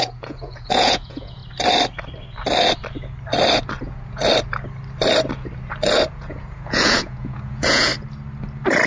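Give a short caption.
A man snorting liquid up his nose from a glass jar.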